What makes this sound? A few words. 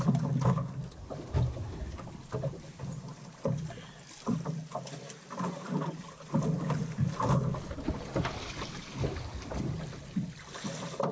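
wind and water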